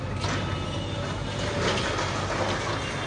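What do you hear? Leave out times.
JCB backhoe loader's diesel engine running under load, with irregular crashes and scraping of brick and masonry rubble as its arm breaks down a shop front.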